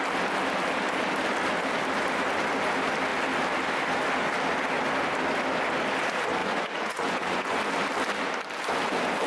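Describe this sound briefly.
Large football stadium crowd applauding steadily, a dense even wash of clapping.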